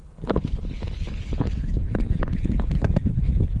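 Wind rumbling on an action camera's microphone, starting about half a second in, with irregular sharp clicks and knocks over it as a spinning reel is cranked on a hooked fish.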